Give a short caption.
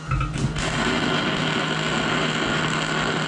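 Miller Millermatic 215 MIG welder laying two weld runs on steel plate.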